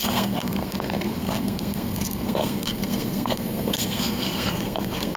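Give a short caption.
A young kitten moving about right beside the microphone, with irregular small clicks and taps over a steady low hum.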